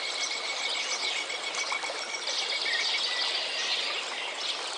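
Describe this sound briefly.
Birdsong over a steady hiss: several birds chirping and trilling throughout.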